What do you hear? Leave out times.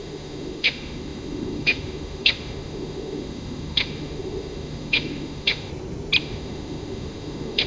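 Great spotted woodpecker calling.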